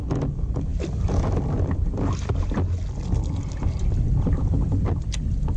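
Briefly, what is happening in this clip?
Wind buffeting the microphone in a steady low rumble, over water splashing and sharp knocks as a hooked fish is fought at the side of a kayak and scooped into a landing net.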